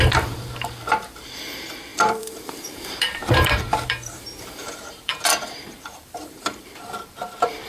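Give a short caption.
Fly press driving a chisel into a hot iron bar.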